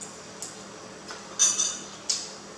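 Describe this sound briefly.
Spoon and fork clinking and scraping against dinner plates in a few short bursts.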